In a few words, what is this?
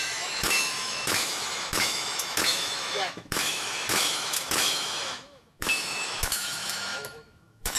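rifle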